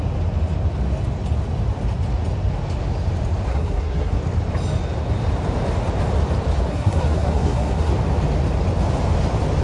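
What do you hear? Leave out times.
Freight train working upgrade: a steady, heavy low rumble of diesel locomotives and rolling railcars.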